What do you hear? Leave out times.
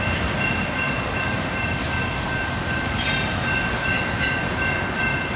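BNSF intermodal freight train rolling past, a steady low rumble of wheels on rail, broken by a few sharp clanks.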